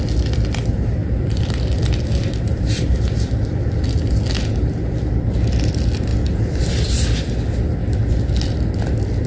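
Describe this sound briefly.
Piping bag crinkling and squishing as yolk filling is squeezed through its metal tip into egg-white halves, in short irregular rustles over a steady low hum.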